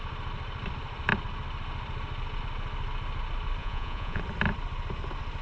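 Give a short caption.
Motorcycle engine running steadily, heard from the bike itself.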